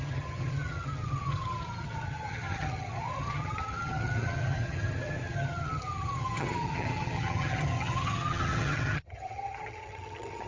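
Two emergency-vehicle sirens wailing at once, their slow rising and falling tones crossing each other over a low rumble, growing louder until a sudden cut about eight and a half seconds in. After the cut a single fainter siren wail goes on.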